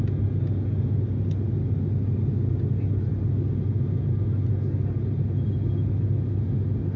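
Steady cabin drone of an ATR 72-600 turboprop airliner in cruise: an even, deep rumble of the engines and propellers heard from inside the cabin.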